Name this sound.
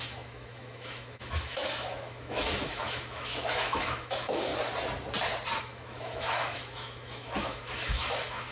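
dog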